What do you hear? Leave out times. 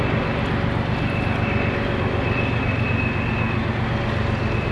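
Norfolk Southern diesel locomotive approaching slowly, its engine running as a steady low rumble that grows gradually louder.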